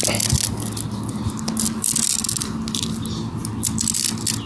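Filament strapping tape peeling off its roll as it is wound tightly around a cracked fiberglass tent pole: short crackling rips of tape in three bursts about two seconds apart, over a faint steady low hum.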